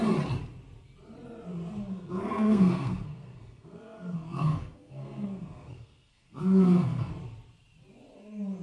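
Elephants giving a series of low, roaring calls, one every second or two. The loudest come near the start, about two and a half seconds in and about six and a half seconds in.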